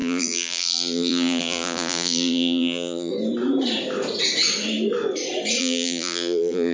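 Pigeons cooing over and over, a short rising-and-falling coo about once a second, with bursts of high-pitched chirping over them.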